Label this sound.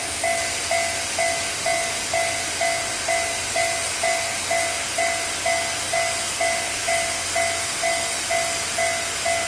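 crossing bell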